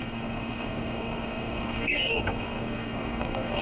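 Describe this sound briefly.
Gull calls.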